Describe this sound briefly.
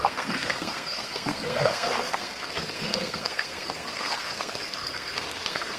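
Shallow creek water trickling and running steadily over rocks.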